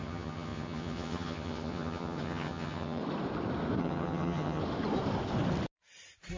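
Sea waves surging and breaking over basalt shore rocks, with wind buffeting the microphone. It grows louder as a wave washes up and splashes close by, then cuts off abruptly about five and a half seconds in.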